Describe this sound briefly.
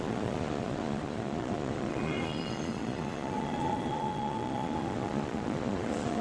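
A JR East 209-series electric train standing at an underground platform, with a steady rumble and hum.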